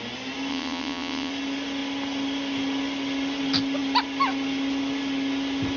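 A household appliance's electric motor switched on. It spins up in about half a second, then runs steadily: a constant hum over a rushing noise.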